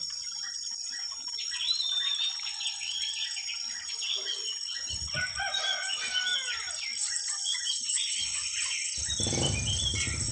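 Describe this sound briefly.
Outdoor ambience.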